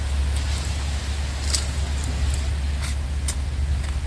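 A person chewing raw crab: a scattering of short, sharp crunches and clicks over a steady low rumble.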